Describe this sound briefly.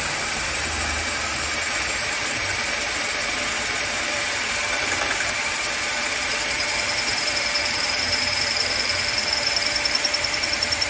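Tramontina 10.8 V cordless drill-driver running continuously as its twist bit bores through a ceramic roof tile, in plain rotary drilling without a hammer mode.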